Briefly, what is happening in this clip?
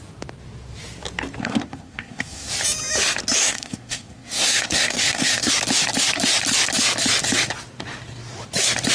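Hands rubbing and scrubbing a man's wet hair in a vigorous head massage: fast, even strokes in two long bouts.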